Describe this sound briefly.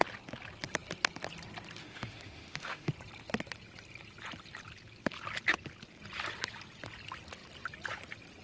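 Hands splashing and scooping in shallow, muddy, flowing water, irregular splashes over the trickle of the current.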